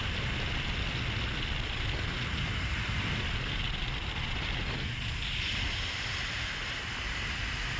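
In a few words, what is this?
wind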